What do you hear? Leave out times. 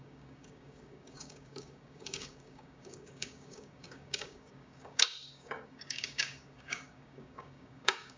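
3D-printed band saw: scattered clicks and knocks as its blade tensioner and wheel are handled and adjusted.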